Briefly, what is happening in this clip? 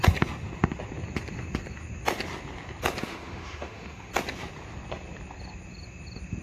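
Aerial fireworks bursting overhead.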